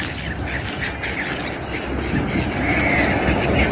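Many birds calling along the river, short chirps and calls overlapping throughout, over a low steady rumble.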